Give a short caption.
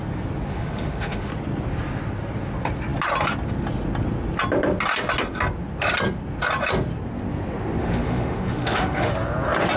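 Ratchet wrench clicking in runs on the suspension bolts of a Honda Civic, mixed with clinks, knocks and scrapes of the steel lower control arm and front suspension parts being worked loose and handled.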